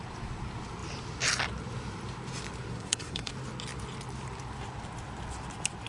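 Mother cat licking and chewing at a newborn kitten: a few sharp wet clicks from her mouth, and a brief rustle about a second in, over a steady low hum.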